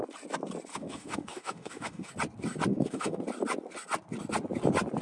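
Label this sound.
scraping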